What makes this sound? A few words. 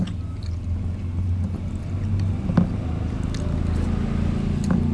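eating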